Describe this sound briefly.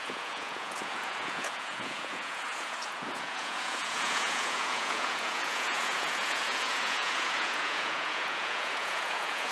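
Street traffic on a wet, slushy road.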